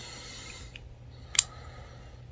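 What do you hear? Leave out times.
A brass 300 Blackout cartridge case handled in the fingers: a soft rustle.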